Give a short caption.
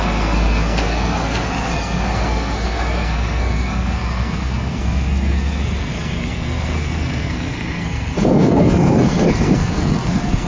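Trucks and a pickup passing on an asphalt road: a low engine rumble and tyre noise swell as a box truck goes by close.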